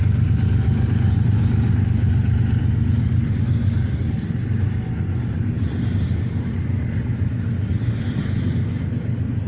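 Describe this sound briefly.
Double-stack container train rolling past: a steady rumble of steel wheels on rail from the passing well cars.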